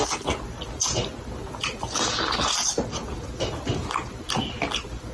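Biting into and chewing boiled corn on the cob: a few sharp crunches as kernels are bitten off, the loudest near three seconds in, then quieter chewing.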